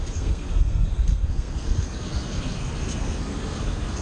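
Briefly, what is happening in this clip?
Wind buffeting the microphone in a steady low rumble, with many short high chirps from American goldfinches scattered throughout.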